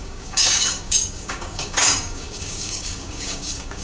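A few light knocks and scrapes of a glass jar with a plastic lid being handled and set down, the sharpest one about two seconds in.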